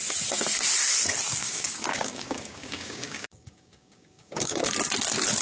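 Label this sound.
car tyre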